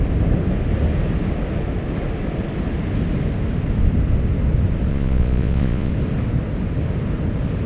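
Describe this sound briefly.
Rough sea surf breaking and churning against a rocky shore, a steady rushing noise with wind buffeting the microphone.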